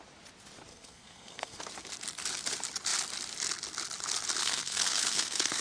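Crinkling and rustling of packaging handled by hand, a dense crackle that builds about two seconds in and is loudest near the end.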